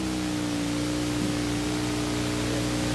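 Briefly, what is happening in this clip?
Hiss and a steady electrical hum on a blank stretch of 1986 videotape, slowly growing louder.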